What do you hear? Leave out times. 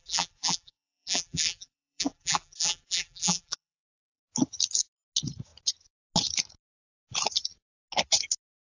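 Yu-Gi-Oh! cards being shuffled and laid down on a playmat.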